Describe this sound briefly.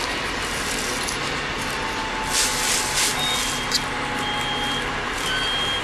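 10.8-litre Cummins ISMe-335 six-cylinder diesel of a Transbus Trident III double-decker bus running steadily.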